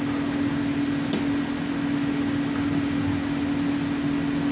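Steady machine hum from the mini milling machine, holding one even pitch, with a single sharp click about one and a half seconds in.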